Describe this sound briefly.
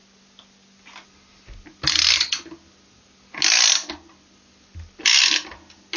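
Mountain bike rear wheel being fitted into the frame.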